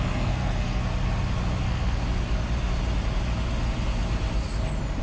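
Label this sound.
truck engine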